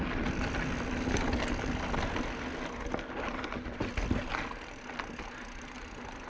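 Mountain bike rolling over a dirt singletrack: tyre and trail noise with wind rumble on a chest-mounted action camera, and scattered clicks and rattles from the bike. It gets quieter over the last couple of seconds.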